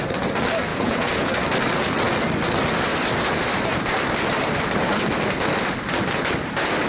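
Ground fireworks going off in a fast, continuous crackle of many small bangs, like rapid gunfire, loud and steady without a break.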